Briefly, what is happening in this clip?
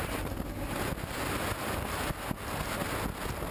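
Engine of an un-caged vintage speedway midget car running at racing speed, heard from on board with wind rushing over the microphone.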